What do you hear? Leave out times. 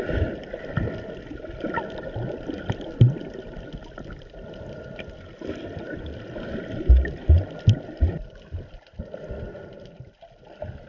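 Water sloshing and gurgling around a snorkeller's camera at the surface, with irregular thumps and knocks.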